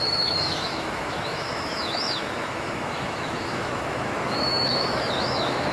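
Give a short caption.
Small birds calling off and on with short, high, sweeping chirps, over a steady background hiss.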